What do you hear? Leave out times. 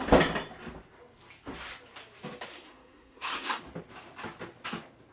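Irregular knocks and clunks of objects being handled in a kitchen, a dozen or so scattered through the stretch with quiet gaps between them.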